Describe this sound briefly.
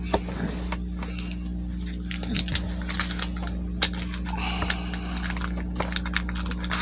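Foil Pokémon booster pack wrapper crinkling and tearing as it is opened by hand, a busy run of small crackles and rustles, over a steady low hum.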